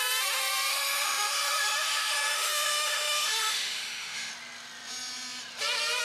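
Radio-controlled cars running flat out: a high, buzzing motor whine that holds its pitch, fades away for a couple of seconds past the middle, then comes back suddenly and climbs again.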